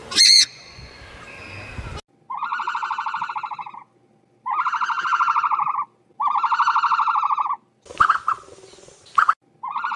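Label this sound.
animal calls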